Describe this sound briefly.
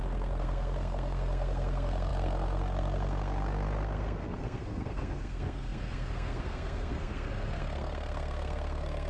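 New Holland T5050 tractor's four-cylinder diesel engine running steadily as the tractor drives along a road, heard close to the exhaust stack.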